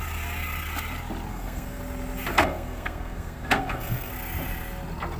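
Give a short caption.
Hitachi hydraulic excavator's diesel engine running steadily under load while the bucket digs mud from a ditch and dumps it on the bank.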